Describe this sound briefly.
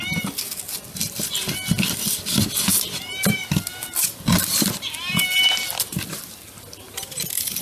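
Raw chicken being chopped with a cleaver on a wooden cutting board: irregular heavy chops, a few of them much louder than the rest.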